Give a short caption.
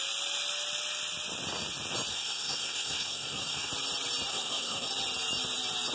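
Angle grinder with a 24-grit carbide disc grinding down a ridge on the face of a rough-sawn wooden board. It runs steadily, with a whine that dips and wavers as the disc is pressed into the wood.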